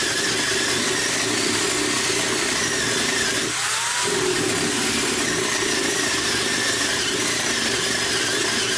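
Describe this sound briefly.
Ryobi D43 corded drill with a planetary gearbox boring into a wooden block with a dull 1½-inch spade bit under heavy load, the motor and gears running steadily as the bit cuts.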